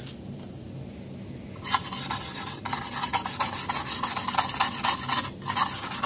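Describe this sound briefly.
A bristle brush scrubbing the body of a USGI aluminium rifle magazine.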